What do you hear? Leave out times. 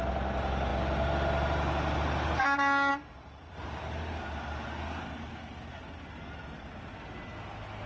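Diesel semi trucks running past.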